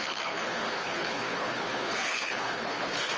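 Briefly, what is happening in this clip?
Leather rubbing under fingers as a card holder's flap is worked over a brass stud button.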